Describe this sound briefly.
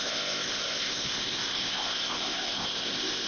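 Refrigerator door water dispenser running a steady stream of water into a drinking glass, as water is run through a newly fitted inline water filter.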